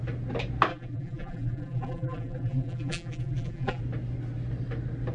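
A few sharp plastic clicks and clacks as a hair straightener is handled and its plates clamped onto hair, the loudest just under a second in, over a steady low hum.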